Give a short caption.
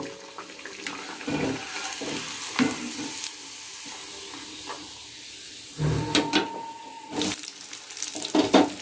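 Jaggery-batter fritters (gur pitha) sizzling steadily as they deep-fry in hot oil in a kadai. Several sharp metal clinks and knocks come from a slotted spoon against the pan.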